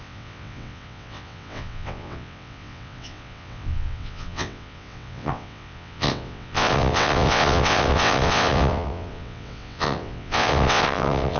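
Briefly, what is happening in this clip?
Hammer blows on a bearing driver, seating a new bearing into a Polaris Outlaw aluminium rear carrier hub.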